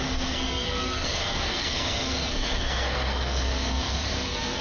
Lodz, Kilinskiego, EC1, Łódź Fabryczna